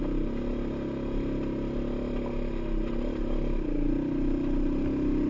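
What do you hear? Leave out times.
Dirt bike engine running steadily at low speed while the bike is ridden over a rocky trail.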